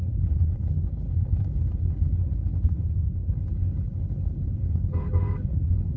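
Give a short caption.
Steady low rumble of a vehicle moving through road traffic.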